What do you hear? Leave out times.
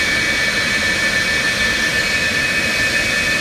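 F-4E Phantom's twin General Electric J79 turbojets running steadily at idle: a loud, unchanging high whine over a rushing roar.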